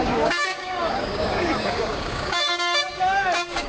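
A coach's horn sounding two short, steady blasts about two seconds apart, with people talking around it.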